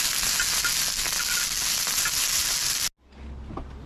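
Chunks of meat sizzling on a hot round griddle pan, with a few light clicks of metal tongs turning them. The sizzle cuts off suddenly about three seconds in.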